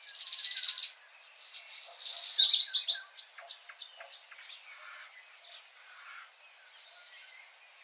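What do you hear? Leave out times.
A songbird singing.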